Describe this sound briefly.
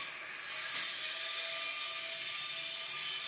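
Model trains running on a layout.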